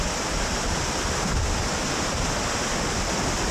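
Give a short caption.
Rushing water of a rocky forest stream, a steady even hiss, with a few low gusts of wind buffeting the microphone.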